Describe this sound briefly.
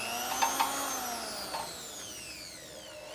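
Electric drill running with its bit in the steel chassis rail, drilling out a marked spot to free the factory right-side engine mount bracket.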